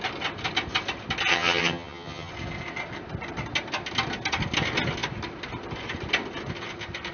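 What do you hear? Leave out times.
Freight cars rolling past close by: steady rumble and clatter of steel wheels on the rails.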